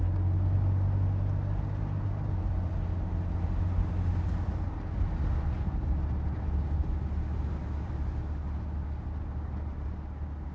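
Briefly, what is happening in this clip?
BMW M4 Convertible's twin-turbo straight-six engine running at a steady cruise, its note shifting to new pitches a few times.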